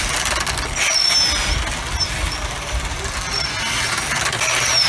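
A small electric RC car's motor and drivetrain whining high, the pitch swooping up and down as it speeds up and slows. The whine is joined by two louder rushes, about a second in and near the end.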